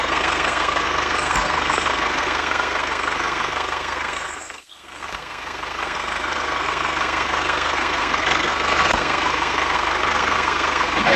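Tractor engine running steadily with an even low pulse. It fades out briefly about four and a half seconds in and then builds back up.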